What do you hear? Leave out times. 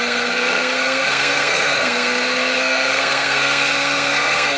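Kayo MiniGP minibike engine heard onboard, running hard at high revs with a steady note.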